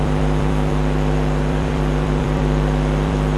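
Steady electrical mains hum with a low, even hiss underneath; nothing else happens.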